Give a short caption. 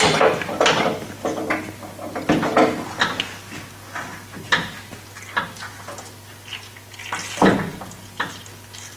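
Irregular clanks, knocks and scrapes of metal parts being handled, from work on a steel snowplow frame and its hydraulic ram.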